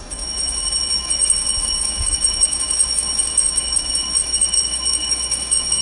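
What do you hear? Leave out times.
Altar bells rung without a break during the elevation of the chalice, marking the consecration.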